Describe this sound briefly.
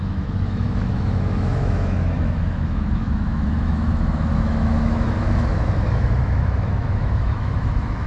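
Steady road traffic from passing cars.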